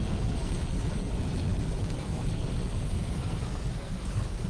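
Inside a car driving through heavy rain: a loud, steady rush of rain on the windshield and body over a deep rumble of tyres and engine.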